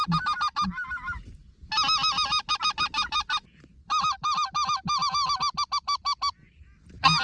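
Specklebelly (white-fronted goose) call blown in fast, rhythmic runs of high yodeling notes, about six a second. Three long runs with short breaks, then a short, loud burst near the end, calling to incoming specks.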